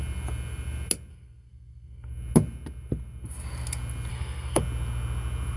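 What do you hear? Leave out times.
Sharp metallic clicks, about five of them, from small hand tools working at a seized detent pin in a Dexter deadbolt lock cylinder.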